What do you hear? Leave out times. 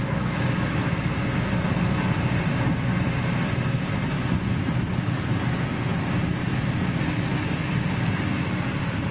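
Heavy diesel construction machines running steadily.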